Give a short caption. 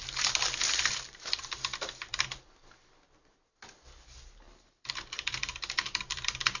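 Rapid typing on a computer keyboard in two runs of keystrokes.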